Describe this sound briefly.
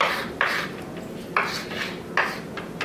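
Chalk writing on a chalkboard.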